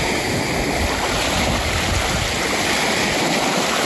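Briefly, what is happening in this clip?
Ocean surf: waves breaking and washing up the shore.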